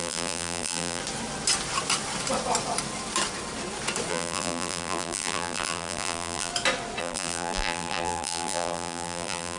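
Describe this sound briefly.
Food sizzling on a steel teppanyaki griddle, with metal spatulas clicking and scraping against the plate as yakisoba noodles are stir-fried.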